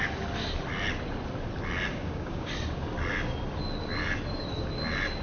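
Mallard quacking faintly, a run of short calls at roughly two a second.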